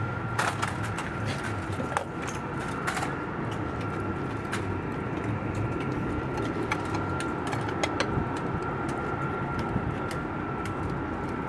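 Steady machinery drone with a thin, steady high whine over it, broken by scattered small metallic clicks and taps of a screwdriver working a screw on an aircraft pod's metal panel.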